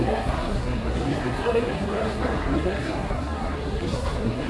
basel, dreispitz, shift festival, steg vor ausstellungshalle
soundmap international
social ambiences/ listen to the people - in & outdoor nearfield recordings